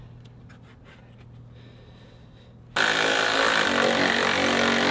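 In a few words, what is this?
electric ratchet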